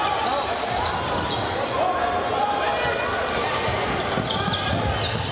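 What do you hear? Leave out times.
A basketball dribbled on a hardwood gym floor during live play, against a steady din of crowd chatter and shouts ringing through the gym.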